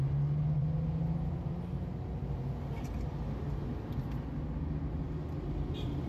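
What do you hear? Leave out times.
Car being driven, heard from inside the cabin: a steady rumble of road and engine noise.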